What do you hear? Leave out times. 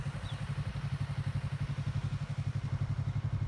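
Motorcycle engine running steadily with a low, rapidly pulsing throb.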